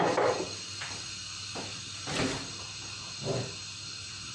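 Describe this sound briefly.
Kitchen handling sounds: a few scattered light knocks and thumps.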